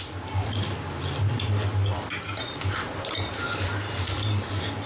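Metal forks clinking and scraping on a ceramic plate in scattered short ticks, with the mouth sounds of two people chewing noodles and rice close to the microphone, over a low uneven hum.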